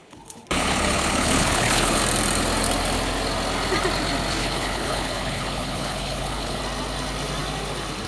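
City bus engine running loud and steady with a low hum as the bus pulls away, starting abruptly about half a second in and easing slightly toward the end.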